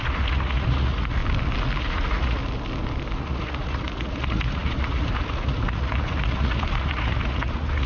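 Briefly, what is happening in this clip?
Wind buffeting the microphone: a steady rushing noise with a heavy rumble.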